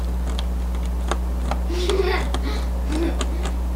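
Small screwdriver clicking and ticking in a bezel screw at the bottom corner of a Sony VPC-EJ laptop's screen as the screw is backed out, with a sharper click near the end, over a steady low hum.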